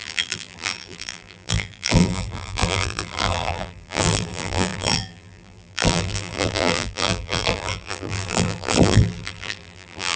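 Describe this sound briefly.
A crisp-based pizza being cut on a wooden board: the crust crackles and tears, with irregular sharp knocks and scrapes of the blade against the board.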